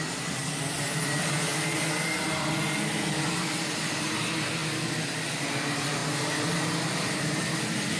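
A pack of 125cc two-stroke racing kart engines running hard on the circuit, several engines overlapping in a steady, high-revving drone whose pitch wavers as they come through the corners.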